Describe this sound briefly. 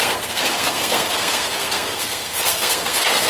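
Outdoor ambience under an approaching thunderstorm.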